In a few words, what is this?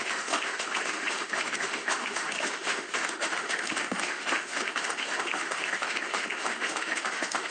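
audience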